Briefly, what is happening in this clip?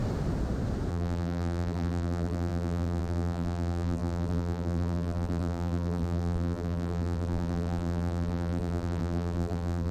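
Airflow rushing over a camera mounted on a Piper Cherokee's stabilator, with the light aircraft's engine and propeller under it: a loud, steady noise with no change.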